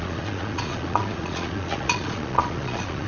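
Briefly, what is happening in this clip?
Wooden pestle pounding in a terracotta mortar.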